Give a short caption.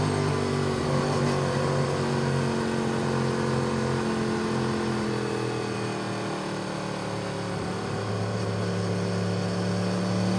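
Yamaha MT-10's crossplane-crank inline-four motorcycle engine with an Akrapovic exhaust, under way.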